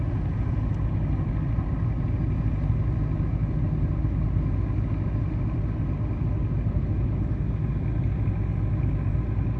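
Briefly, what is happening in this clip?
Marine diesel engines running with a steady low drone as a large cargo ship is moved along the quay by tug.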